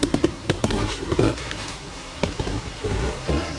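Trials motorcycle engine blipped in quick, sharp throttle bursts as the bike climbs over rocks, then revved harder in a few louder bursts as it rides on.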